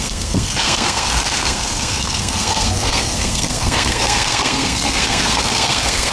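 Plastic bag of ice crinkling and rustling as it is packed into a plastic cooler, a steady crackling hiss.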